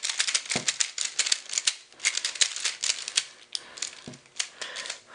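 ShengShou Gem Pyraminx being turned rapidly: a fast, irregular run of sharp plastic clicks as its layers turn and snap into place on the ball bearings that hold them in position.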